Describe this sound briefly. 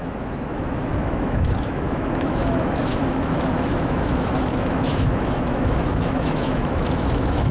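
Steady outdoor crowd murmur over low city rumble, with scattered faint clicks and scrapes.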